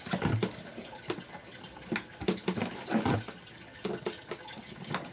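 Scissors snipping at cardboard and plastic packaging, with the box rustling and crinkling as it is handled: a run of short, irregular clicks.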